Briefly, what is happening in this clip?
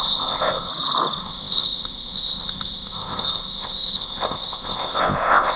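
Night insects trilling in a steady, high, pulsing drone, with faint irregular rustling underneath.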